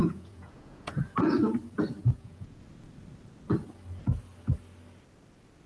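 A man coughing in a fit, about eight short coughs spread over a few seconds, from a dry throat.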